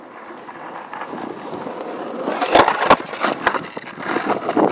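Skateboard wheels rolling on pavement, growing louder as the board comes closer, then a run of sharp clacks about three seconds in as the board hits and slides on a concrete curb, with more rolling and clacks near the end.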